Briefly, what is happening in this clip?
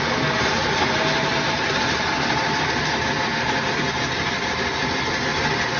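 A motor running steadily, with a harsh, even hiss.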